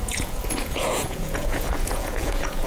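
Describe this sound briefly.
Close-miked chewing of a mouthful of rice and curry, a run of short wet mouth clicks, while fingers mix rice on a steel plate.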